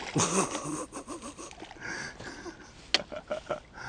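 A small pike thrashing and splashing at the water's surface as it is scooped into a landing net, with water sloshing. About three seconds in comes a sharp click, then a few quick ticks.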